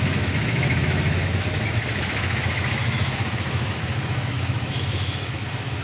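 A motor vehicle engine running steadily, a low rumble that eases off slightly toward the end.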